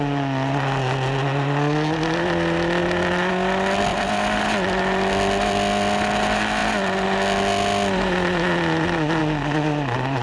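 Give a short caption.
Formula Renault single-seater's engine running hard, recorded onboard. The pitch climbs under acceleration and drops at each lift-off or downshift, over and over through the slalom.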